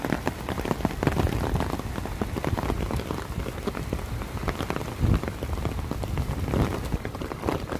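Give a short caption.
Steady rain falling on a wet street, with a dense, close patter of drops striking an umbrella overhead.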